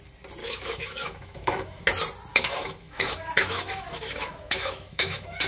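Flat metal spatula stirring and scraping a thick tomato-and-spice masala around a metal kadai, in quick uneven strokes about two a second, with the masala sizzling. Ground spices and a little water are being mixed into the fried tomatoes to make the gravy.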